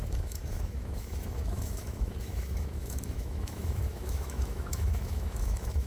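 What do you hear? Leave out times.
Wind buffeting the microphone of a moving bicycle, a steady, uneven low rumble, with the tyres rolling on an asphalt path.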